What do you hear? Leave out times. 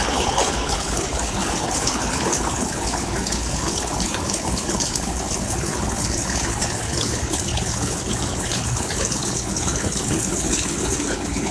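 Heavy rain pouring down steadily, with water splashing and running off the roof edge.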